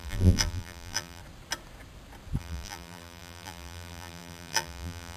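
Light metallic clicks and taps from the governor linkage of an old stationary petrol engine being worked by hand, about two a second at first, then fewer, with a couple of soft thumps.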